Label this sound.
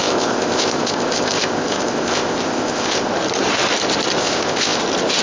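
scissors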